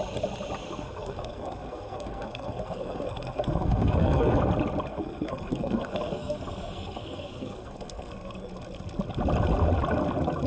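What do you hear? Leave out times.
Scuba diver breathing through a regulator underwater.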